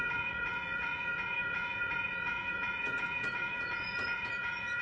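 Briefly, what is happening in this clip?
Pacific National NR class diesel locomotive sounding its multi-tone horn in one long, steady blast, a chord of several notes held without a break.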